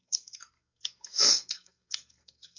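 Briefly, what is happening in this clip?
Close-up mukbang eating sounds: chewing chicken biryani and crisp raw lettuce, with many short wet mouth clicks and smacks.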